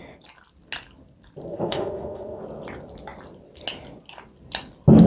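A metal utensil stirring a mayonnaise-dressed salad of shrimp and chopped fruit in a glass bowl: a few sharp clicks against the glass with soft wet squishing between them, then a louder, rougher noise near the end.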